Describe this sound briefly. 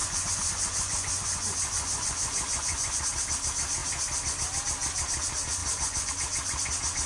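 A fishing boat's engine running steadily, a low hum with a fast, even beat.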